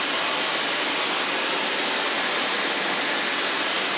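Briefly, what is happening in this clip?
Steady rushing air noise without gusts or breaks, typical of the electric blower that keeps an inflatable bungee run inflated.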